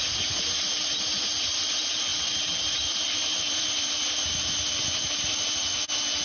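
Power drill with a Gekko (月光) high-speed-steel twist bit boring steadily through a 6 mm stainless steel (304) plate: a continuous motor whine with a steady high tone over the grinding of the cut, dipping briefly once about five and a half seconds in.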